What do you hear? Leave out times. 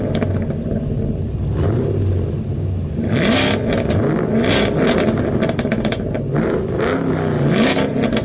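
Camaro SS V8 exhaust being revved.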